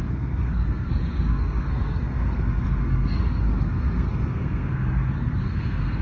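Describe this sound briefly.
Steady low outdoor background rumble, with faint high chirps a few times.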